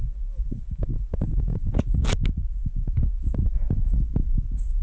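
Strong wind rumble on the microphone of a camera carried on horseback, broken by many irregular knocks and thumps from the rider's gear jostling as the horse walks, with a sharp crackle about two seconds in.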